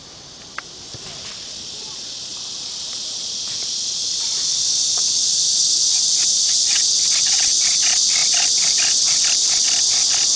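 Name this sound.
insect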